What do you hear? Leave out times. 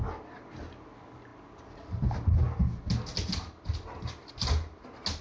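A bullmastiff–rottweiler cross dog scrambling about on a laminate floor.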